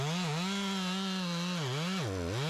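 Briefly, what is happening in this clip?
Stihl top-handle chainsaw at full throttle, cutting through a poplar trunk. Its engine note rises and falls continuously as the chain loads up in the cut.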